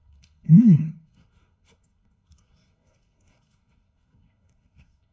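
A man's short wordless vocal sound, rising then falling in pitch, about a second in, then faint chewing and small clicks of fingers pulling apart a crumbly breadcrumbed mac and cheese bite.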